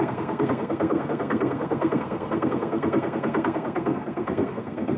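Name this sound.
motor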